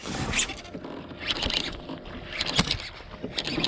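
Close handling noise of fishing tackle: rustling and scraping as a baitcasting reel and its line are handled near the microphone, with several sharp clicks.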